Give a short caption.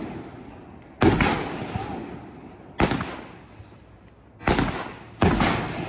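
A 12-shot 500 g firework cake firing its shots one after another.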